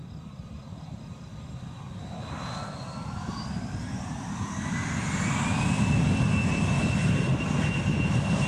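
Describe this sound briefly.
Two rear-mounted General Electric CF34 turbofans of a Bombardier CRJ regional jet spooling up for the takeoff roll.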